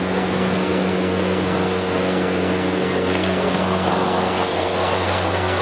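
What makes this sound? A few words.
machine hum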